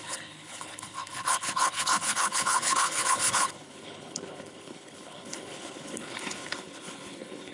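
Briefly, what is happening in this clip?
Hand pruning saw cutting through a dead log in quick back-and-forth strokes. A run of strokes, a pause, a longer and louder run.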